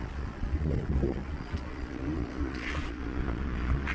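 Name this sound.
outdoor ambience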